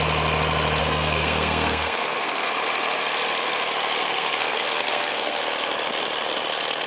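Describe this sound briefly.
John Deere 5020's six-cylinder diesel engine running steadily under load as the tractor pulls a harrow.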